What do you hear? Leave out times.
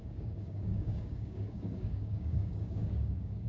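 Moving passenger train's steady low rumble of wheels on the track, heard from inside the carriage.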